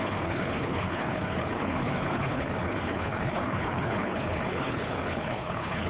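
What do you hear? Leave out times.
Steady rumble and hiss of a steam locomotive and a diesel locomotive standing close by, with a faint steady high tone running through it and no exhaust beat.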